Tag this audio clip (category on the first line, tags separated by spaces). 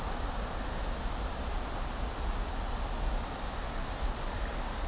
Soundscapes > Nature
nature Dendrophone data-to-sound modified-soundscape phenological-recording field-recording raspberry-pi sound-installation soundscape artistic-intervention